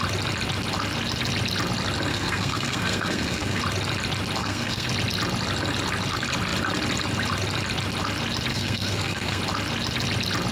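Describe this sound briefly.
A thin stream of water from a small hose trickling and splashing onto wet sand, steady throughout, with a low steady hum underneath.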